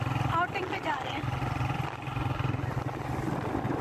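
Motorcycle engine running steadily under way, with road noise. A brief vocal sound from a person comes in about a second in.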